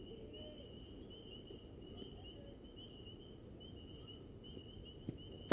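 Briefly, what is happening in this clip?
Night insects chirping steadily in a fast pulsing trill.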